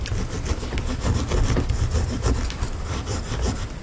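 Metal ball-tip stylus from a flower shaping kit rubbed in short strokes across a cardstock petal on a shaping mat: a faint, irregular scratchy rubbing as vein lines are scored into the paper.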